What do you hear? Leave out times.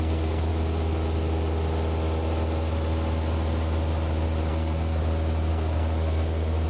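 Light high-wing aircraft's piston engine and propeller heard from inside the cabin, a steady, loud drone in flight.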